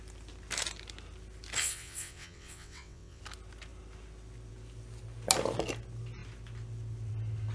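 Small metal bolts clinking as they are set down on a workbench, a couple of sharp clinks early with one brighter ring, then a louder rustle of a plastic parts bag being handled and a last click. A low steady hum builds over the second half.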